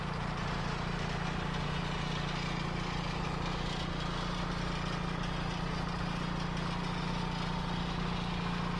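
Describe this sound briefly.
Allis-Chalmers HD5 crawler's GM two-cylinder two-stroke diesel engine idling steadily, at an even pitch and level throughout.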